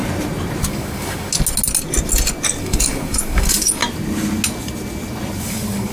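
Metal clinks and taps of a bolt and bracket being fitted by hand at a car's rear motor mount, with a quick run of sharp clicks in the middle. A steady low hum sits underneath.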